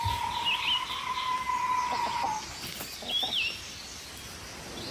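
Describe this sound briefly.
Young chickens calling faintly.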